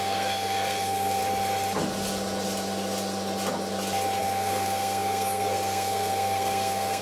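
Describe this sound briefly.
Milking-machine vacuum system running in a milking parlour.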